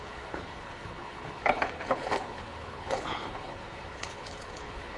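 Sharp metallic clinks and knocks of small bolts and metal parts being handled and set down: a cluster of several about two seconds in, another a second later, then a few faint ticks.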